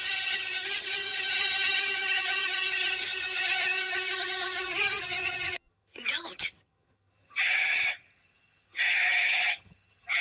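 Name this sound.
mosquito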